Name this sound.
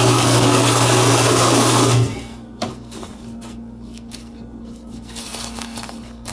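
money counter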